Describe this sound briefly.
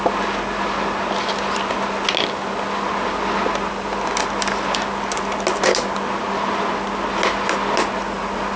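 Hands turning and handling a cardboard product box: irregular taps, clicks and scrapes of fingers and cardboard, dozens of them at uneven intervals, over a steady low background hum.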